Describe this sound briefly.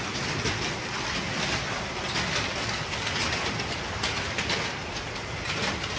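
Refrigerator-recycling plant machinery running: vibrating separators and conveyors give a steady low hum under a dense, constant rattle of shredded fragments.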